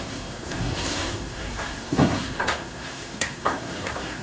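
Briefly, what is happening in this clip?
Chalk tapping and scratching on a blackboard as code is written by hand.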